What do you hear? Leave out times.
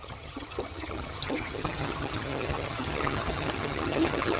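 Rushing water of the waterfall and its rocky stream, a steady hiss that grows louder throughout, with a few light clicks of footsteps on rock.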